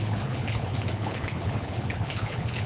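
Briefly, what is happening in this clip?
Steady rain falling on wet paving and garden plants, an even hiss of rain filled with the ticks of single drops.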